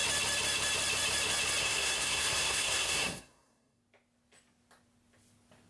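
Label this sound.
outboard motor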